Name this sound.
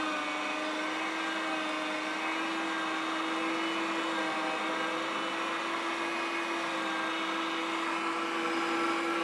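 meat grinder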